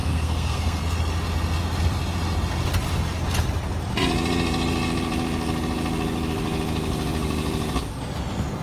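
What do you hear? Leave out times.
Cabover dump truck's Detroit Diesel 12.7-litre engine running on the road with a steady deep drone.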